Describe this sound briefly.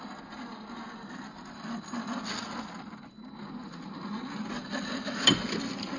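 Small electric motor and gears of a 1/10-scale RC crawler whining, the pitch wavering up and down with throttle, over scraping and rumbling of the tyres on the ground.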